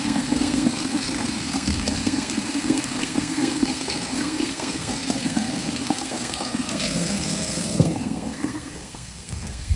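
Water running steadily from a bathroom sink faucet and splashing over a hand held under the stream, then shut off about three-quarters of the way through.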